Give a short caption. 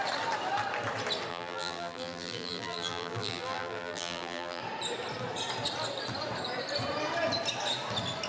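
Live basketball game in a large sports hall: a basketball bouncing on the hardwood court, short high squeaks of shoes, and indistinct shouts from players and spectators.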